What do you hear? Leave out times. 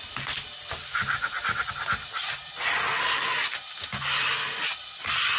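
Vinyl sheet and cutting mat being handled at a Cricut cutting machine: irregular rustling and scraping of plastic, broken by sharp clicks.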